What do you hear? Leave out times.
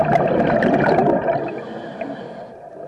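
Scuba diver breathing through a regulator underwater: a quieter hiss on each inhale.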